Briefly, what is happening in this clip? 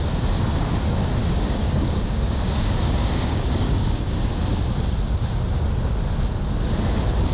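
Steady driving noise of a car on the road: a low tyre-and-road rumble mixed with wind noise, unchanging throughout.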